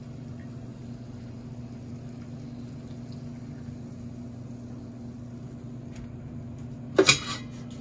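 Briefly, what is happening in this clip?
French crullers frying in a pan of hot oil: a gentle, steady sizzle over a low hum, with a few light clicks of metal tongs.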